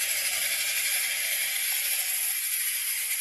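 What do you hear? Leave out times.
Sliced okra and diced vegetables frying in oil in an aluminium saucepan, a steady sizzle, with the low knocks of stirring against the pan.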